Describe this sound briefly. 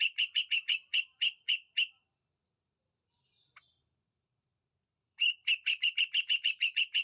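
Yellow-vented bulbul giving loud, rapid chattering calls.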